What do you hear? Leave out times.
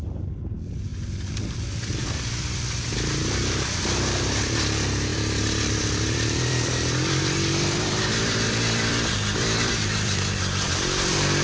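Small youth racing quad's 90cc-class engine running hard on a cross-country course, its pitch repeatedly rising and falling as the throttle is worked and gears change.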